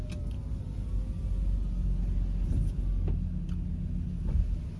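Engine and road rumble heard inside the cab of a large van rolling slowly forward, with a faint steady whine above it that dips slightly in pitch.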